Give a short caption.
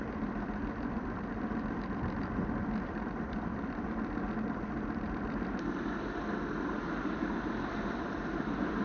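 Bass boat's outboard engine running steadily at low speed.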